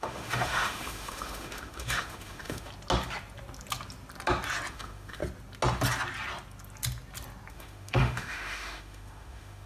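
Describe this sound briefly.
A black nylon spoon stirring yogurt into a thick beef and tomato masala in a nonstick frying pan: wet swishing and squelching.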